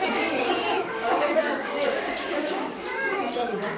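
Many young children's voices and adult voices chattering over one another, with no single clear speaker.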